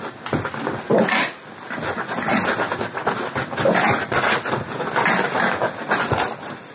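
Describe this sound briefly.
Yorkshire terrier scrabbling about on a mattress: irregular scratching and rustling of its paws on the quilted cover.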